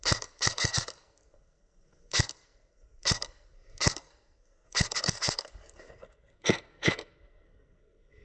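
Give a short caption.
Airsoft guns firing.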